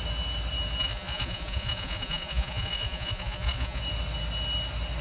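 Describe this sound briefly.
Canadian National freight train's diesel locomotives rolling slowly, with a steady low engine rumble.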